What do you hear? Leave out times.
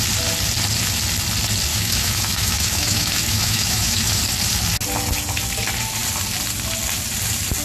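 Beef striploin steaks searing in hot oil in a cast iron skillet.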